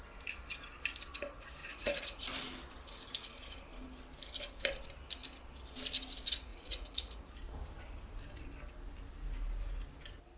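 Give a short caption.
Handling noises of thin fairy-light wire and a plastic bulb housing.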